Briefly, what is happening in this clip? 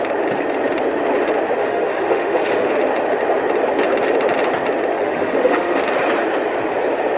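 Passenger railway carriage running along the line, heard from inside: a steady rumble of wheels on the rails with occasional clicks from the track.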